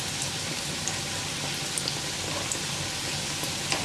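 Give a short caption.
Pişi dough rounds deep-frying in well-heated oil in a pan.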